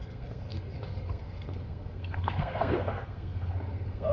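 Small lake waves lapping and splashing against the rock shore, a couple of soft splashes, with a brief pitched sound near the end.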